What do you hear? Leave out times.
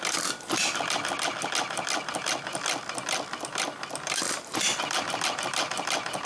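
Half-scale Olds hit-and-miss gas engine model running slow.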